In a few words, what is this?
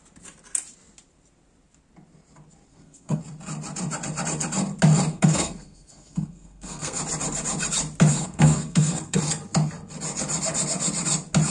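file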